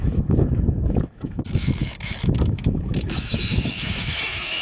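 Fishing reel's drag buzzing as a hooked lemon shark runs and pulls line off. The buzz starts about one and a half seconds in and holds steady, over low buffeting and knocks in the first half.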